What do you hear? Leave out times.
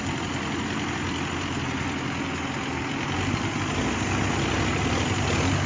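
Diesel tractor engines running steadily.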